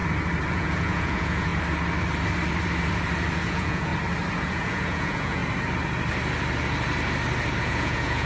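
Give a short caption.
Heavy diesel engine running steadily.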